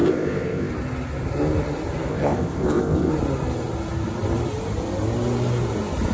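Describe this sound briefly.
Lada Niva 4x4 engines revving hard as the cars drive through deep mud.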